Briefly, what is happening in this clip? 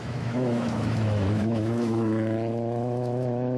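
Renault Clio rally car's four-cylinder engine revving hard as the car accelerates past and away on a gravel stage.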